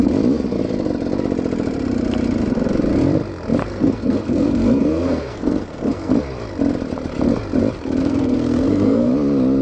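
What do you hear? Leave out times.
GasGas enduro dirt bike engine ridden off-road, its pitch rising and falling over and over as the throttle is worked.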